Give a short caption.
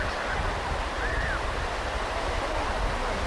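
Sea surf washing into the shallows of a sandy beach as a steady rush of noise.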